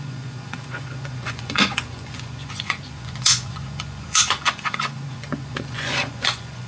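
Rotary cutter trimming quilt fabric along an acrylic ruler on a cutting mat: several short, sharp scrapes and clicks, with a longer rasping stroke about six seconds in, over a steady low hum.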